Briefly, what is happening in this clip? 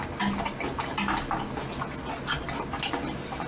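Wet chewing and mouth sounds with scattered clicks of wooden chopsticks against a metal pan.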